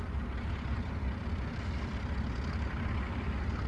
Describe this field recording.
11.01.2014 - Arriving at Cootamundra from Stockinbingal are a pair of 48 class Graincorp engines 48204,48218 on a loaded wheat/grain train.